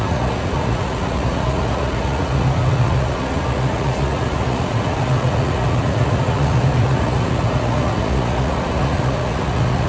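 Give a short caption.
Ceiling evaporator fans of a walk-in refrigerated produce cooler running: a steady low hum with a faint high whine above it.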